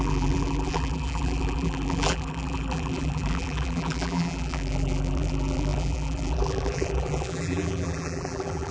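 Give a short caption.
JCB 3DX backhoe loader's diesel engine running steadily under load while the backhoe digs and dumps soil, its note shifting several times as the hydraulics work. A few short sharp knocks from the bucket and arm stand out over the engine.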